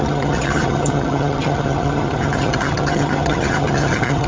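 Pen writing on a paper card: faint, scratchy strokes as the letters are written out.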